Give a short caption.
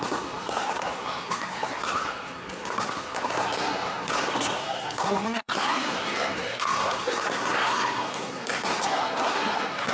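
Pickleball paddles striking a plastic ball in sharp pops at irregular intervals, with the ball bouncing on the court, over a background of voices.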